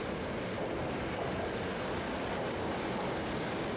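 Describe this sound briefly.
Osaka Metro 21 series subway train pulling out of an underground station, its running noise steady and loud.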